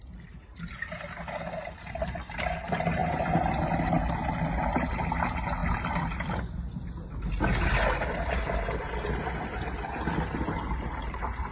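Water pumped by hand from a PVF-65 piston pump cylinder pours out of its side outlet into a plastic measuring jug as the jug fills. It comes in two long spells, with a brief break a little past halfway.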